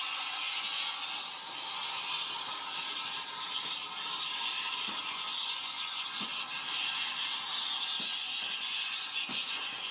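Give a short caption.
Steam train pulling out slowly, its coaches rolling past under a loud, steady hiss of steam, with irregular clicks from the wheels on the track.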